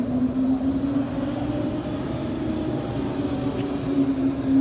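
Go-karts running around an indoor track: a steady low hum over a noisy bed, with a thin high whine that comes and goes as the karts pass.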